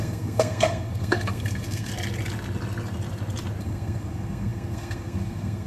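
Pot of moong dal simmering on the stove: a steady low hum, with a few light clinks in the first second and a half.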